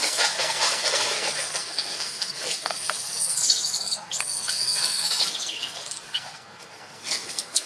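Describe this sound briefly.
Baby macaque screaming in distress as its mother handles it roughly.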